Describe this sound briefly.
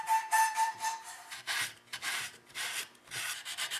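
Hand sanding of a maple harpsichord case with 220-grit gold sandpaper, rubbing back and forth.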